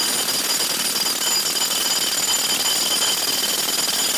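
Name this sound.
jackhammer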